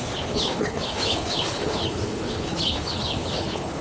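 Small birds chirping repeatedly, several short high chirps a second, over a steady low background rumble of outdoor noise. A single sharp click about a second in.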